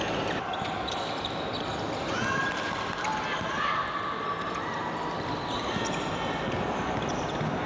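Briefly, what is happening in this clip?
A basketball dribbled and bouncing on a hardwood gym court during play, with people's voices calling out across the court throughout.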